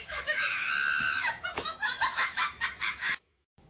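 A person's high-pitched scream lasting about a second, followed by excited laughing and chatter that cuts off suddenly near the end.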